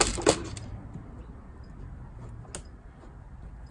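Sharp snaps of a kWeld spot welder firing through nickel strip onto an 18650 cell: two or three in quick succession just after the start, then a single click about three seconds in.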